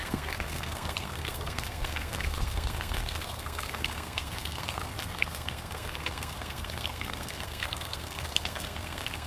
Muhlenberg College, West Chew Street, Allentown, PA, USA - Melting Snow
Snow melting off low lying frat house roof